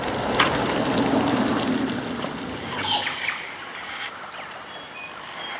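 Water and wing noise as a flock of shags lifts off over the bay. About three seconds in comes a single harsh, falling bird squawk, then a few faint short chirps.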